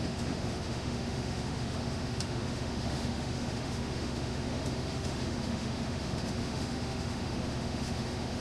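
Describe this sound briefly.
A large wood crusher running.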